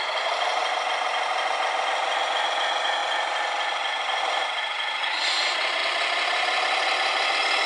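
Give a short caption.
Radio-controlled model dump truck running with a steady whine.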